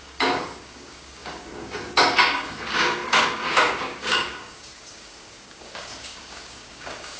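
Aluminium CNC gantry rail and its carriage being handled: a sharp knock about half a second in, then a run of metal clanks and rattles, with a few fainter knocks near the end.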